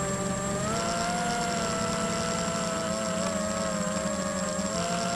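Tarot 250 racing quadcopter's brushless motors and propellers whining, heard from the onboard camera. The pitch dips at the start and climbs back about half a second in as the throttle changes, then holds fairly steady with small wavers.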